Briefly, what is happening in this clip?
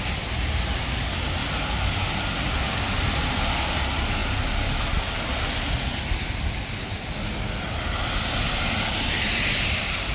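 City street traffic on wet roads.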